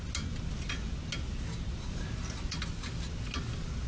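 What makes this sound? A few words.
hammer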